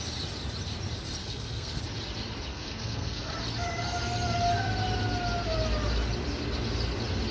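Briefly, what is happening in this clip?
Wild drongo calling from its perch.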